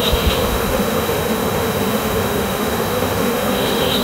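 Honeybees humming steadily from an open hive, with faint short high chirps at the start and again near the end.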